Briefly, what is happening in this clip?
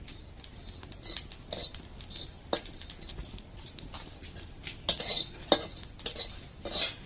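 A long metal spatula stirring spice seeds in hot oil in an iron kadai, scraping and knocking against the pan.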